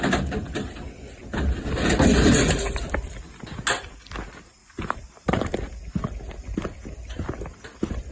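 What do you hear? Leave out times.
Steady footsteps on dirt as a wire live trap holding a raccoon is carried.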